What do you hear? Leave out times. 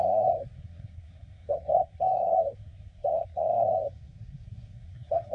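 Spotted dove cooing over and over.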